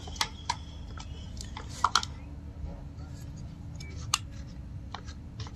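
Sharp, irregular clicks and knocks of plastic and metal sprayer pump parts being handled and fitted together by hand, about seven in all, the loudest pair about two seconds in.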